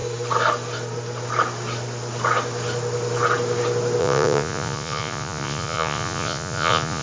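Consul CWB09AB top-load washing machine draining its wash water: the drain pump runs with a steady hum while the empty basket turns, and water swishes about once a second. A higher whine stops about four and a half seconds in.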